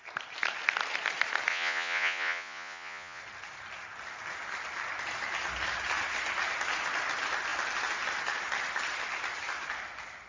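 Audience applauding. It begins with distinct, scattered claps, then grows into a denser, steady applause that dies away just before the end.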